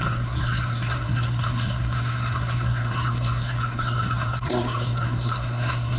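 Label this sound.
battery terminal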